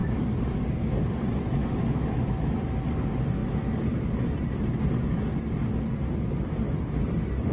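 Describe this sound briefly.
Maruti Suzuki Eeco petrol van cruising at highway speed, heard from inside: a steady, loud mix of engine drone, tyre rumble and wind noise.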